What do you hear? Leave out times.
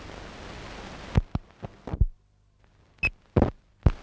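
Steady hiss of an old film soundtrack.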